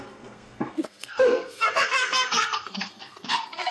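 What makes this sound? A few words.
baby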